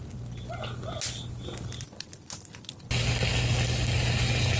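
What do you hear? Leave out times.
Pork kimchi stew simmering and bubbling in a tiny cast-iron pot over a small open fire.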